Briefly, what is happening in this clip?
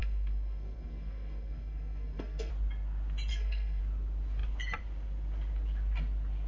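Spoons and forks clinking against plates in a few scattered, light taps while two people eat, over a loud, steady low hum.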